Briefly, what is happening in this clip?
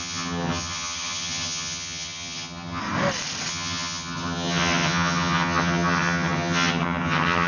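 Simulated earthquake effects in a theme-park ride set.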